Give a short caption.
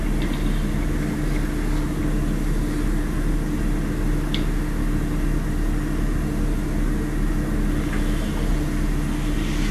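Steady low mechanical hum, unchanging throughout.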